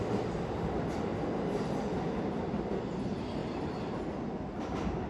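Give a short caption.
An R160B subway train pulling out of the station.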